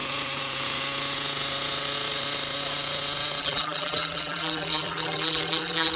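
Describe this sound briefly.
Webra .50 two-stroke glow engine of a homemade coaxial radio-controlled helicopter running steadily, with the buzz of its spinning rotors. The pitch rises slowly as the engine spools up the rotors toward lift-off.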